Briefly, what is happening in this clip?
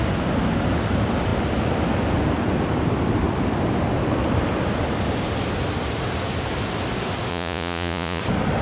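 Amnicon River rushing over rock ledges in a series of small waterfalls and cascades.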